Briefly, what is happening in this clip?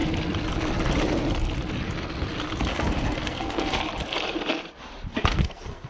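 Mountain bike riding on a gravel forest trail: wind buffeting the action camera's microphone over tyres crunching on gravel and the bike rattling.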